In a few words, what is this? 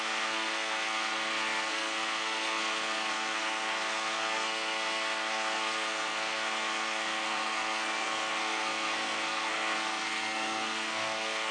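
inflator fan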